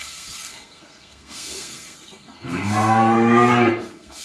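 Cattle mooing: two long, low moos, the second starting about a second after the first ends.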